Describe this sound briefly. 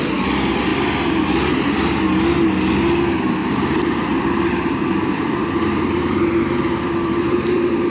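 Heavy machinery engine running steadily, likely that of the backhoe loader on site, its pitch wavering slightly.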